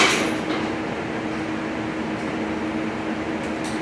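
Steady low background hum with one fixed tone, and a short rush of noise right at the start; the motorcycle engine is not yet running.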